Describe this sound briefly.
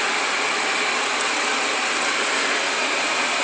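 Steady background hiss with no distinct source, broken only by a couple of faint clicks.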